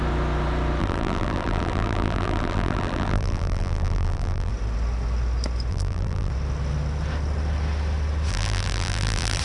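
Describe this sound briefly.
An engine runs steadily with a low rumble.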